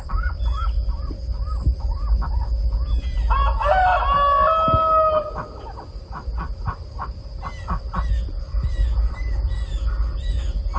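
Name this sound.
rooster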